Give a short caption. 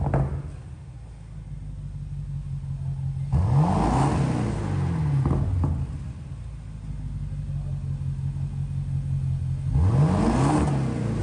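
BMW X6 M50, fitted with a race downpipe and straight-piped exhaust, revved repeatedly while standing still: about seven quick throttle blips, each rising sharply and falling back, with the engine running steadily between them.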